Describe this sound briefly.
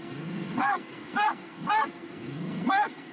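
A dog barking at a small drone in short, high-pitched barks, about eight of them in uneven groups, over the steady hum of the drone's propellers hovering close by.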